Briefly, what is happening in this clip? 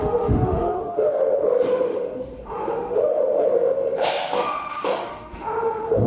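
Shelter dogs barking in their kennels, a near-continuous din with whining and howling notes that rise and fall in pitch.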